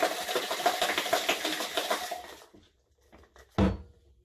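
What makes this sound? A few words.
cocktail shaker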